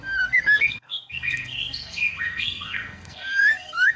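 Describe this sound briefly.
White-rumped shamas singing and calling: bursts of varied whistled phrases and harsh chattering notes.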